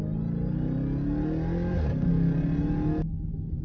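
Jeep Grand Cherokee Trackhawk's supercharged 6.2-litre Hemi V8 accelerating hard, heard from inside the cabin. Its pitch climbs, breaks briefly about two seconds in as it shifts up, climbs again, then drops off suddenly about three seconds in.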